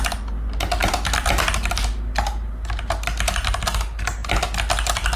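Typing on a computer keyboard: quick, irregular key clicks, several a second, over a low steady hum.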